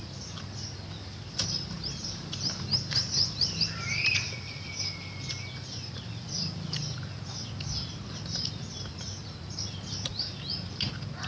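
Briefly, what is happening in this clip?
Birds chirping in quick high trills throughout, with a few longer calls and chicken clucks among them and scattered small clicks.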